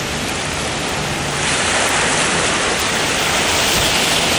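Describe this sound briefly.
Sea surf washing against the shoreline rocks, with wind buffeting the microphone.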